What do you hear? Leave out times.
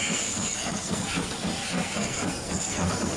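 Wood-burning American-type (4-4-0) steam locomotive running.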